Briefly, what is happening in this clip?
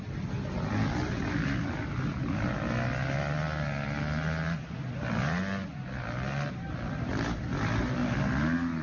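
Several off-road dirt bike engines revving hard and unevenly, pitch rising and falling as their rear wheels spin in deep mud, the bikes bogged down.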